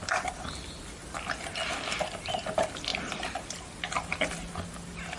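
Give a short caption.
A dog eating yogurt-coated strawberries and blueberries from a bowl, close up: wet smacking, lapping and chewing with many small clicks.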